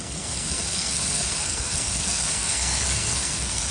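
Chili-butter basting sauce sizzling on a hot grill under skewered whole prawns, a steady hiss that grows louder about half a second in, over a low rumble.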